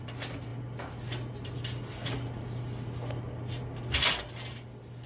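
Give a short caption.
Aluminium soda cans clinking and knocking against each other and the metal column dividers of a vending machine as they are pulled out and loaded back in by hand, in irregular clicks and knocks.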